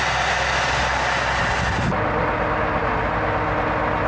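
Heavy machinery engines running steadily. For about the first two seconds a loud, even hiss lies over the low engine hum and then cuts off suddenly, leaving a steady lower idle with a constant hum.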